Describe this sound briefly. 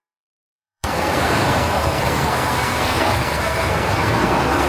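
Twin Mercury 300 outboard motors running at idle in gear as the boat creeps along, a steady low rumble with water sloshing.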